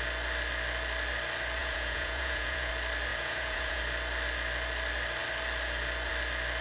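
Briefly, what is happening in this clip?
Steady mechanical hum.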